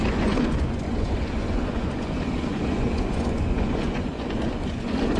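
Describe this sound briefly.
Whyte G-170 mountain bike rolling fast down a dirt singletrack: steady tyre rumble on the trail and wind rushing over the action-camera microphone, with scattered short clicks and rattles from the bike over bumps.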